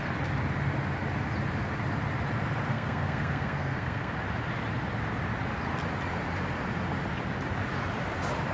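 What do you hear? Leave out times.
Steady hum of road traffic.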